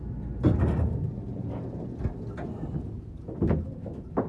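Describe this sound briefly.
Stainless-steel elevator doors sliding open, with a few short clunks and knocks.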